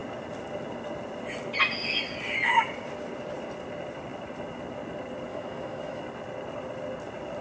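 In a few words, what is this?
rooster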